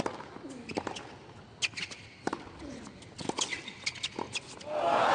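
Tennis rally on a hard court: a serve and a string of sharp racket hits and ball bounces about every half second to a second, with a few shoe squeaks. About four and a half seconds in, the crowd breaks into loud cheering and applause as the set point is won.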